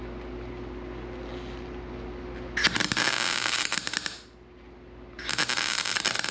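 MIG welder laying two short weld bursts on the sheet-steel quarter panel and wheelhouse seam of a 1965 Mustang. The arc gives a crackling sizzle, starting about two and a half seconds in and again about five seconds in, each lasting a second or more, over a steady hum. The welder judges the settings almost spot on.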